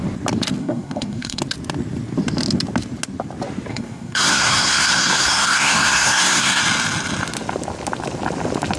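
Campfire wood crackling with sharp pops. About four seconds in, water is poured from a metal cup into a steel cooking pot on the fire, a steady splashing pour that starts suddenly and fades out over about three seconds.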